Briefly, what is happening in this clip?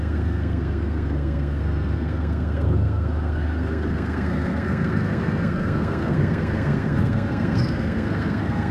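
Clark forklift's engine idling steadily, a deep even hum.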